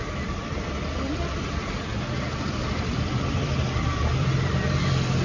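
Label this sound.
vehicle engine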